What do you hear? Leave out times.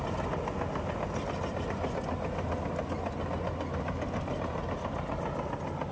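Heavy diesel earthmoving machinery running steadily under load.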